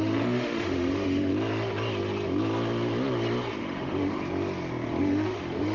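Kawasaki KLX dirt bike's single-cylinder four-stroke engine revving up and dropping back again and again as the rider opens and closes the throttle through tight trail turns.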